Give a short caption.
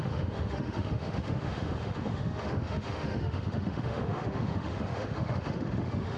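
Loud, steady wind noise on the microphone mixed with the rumble of a motorcycle and highway traffic while riding along a highway.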